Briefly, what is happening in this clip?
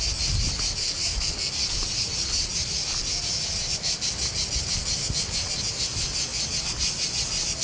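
Dense chorus of insects chirring steadily, a high, rapid pulsing with no breaks.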